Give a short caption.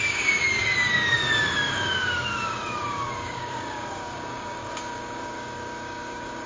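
Table saw switched on and running at speed with a steady high whine.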